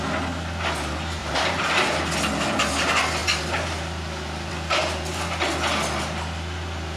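Caterpillar tracked excavator's diesel engine running steadily while its bucket breaks and shifts concrete-block rubble, with cracking and crunching of debris at intervals, loudest a couple of seconds in and again about five seconds in.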